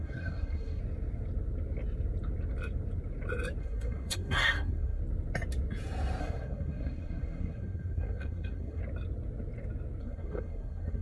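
A woman sipping and swallowing from a tall drink can, with small clicks and handling noises, over a steady low hum inside a car's cabin.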